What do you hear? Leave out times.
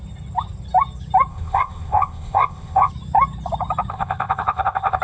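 Rail calls repeated in bouts.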